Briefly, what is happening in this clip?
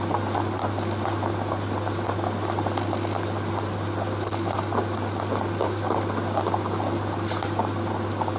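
Rabbits chewing and rooting through hay in a bowl: a quick, uneven run of faint crunching clicks, over a steady low hum.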